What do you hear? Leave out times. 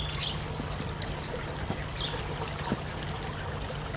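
Water pouring from a pipe into a garden pond in a steady trickle, under a low steady hum, with many short high chirps scattered throughout.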